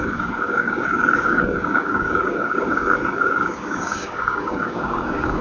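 Chalk scraping on a chalkboard in two long strokes as a curve is drawn, faint, over a steady high hum.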